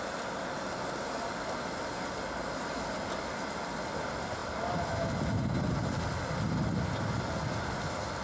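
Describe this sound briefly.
DB class 23 steam locomotive 23 071 standing ready to depart, its steam hissing steadily.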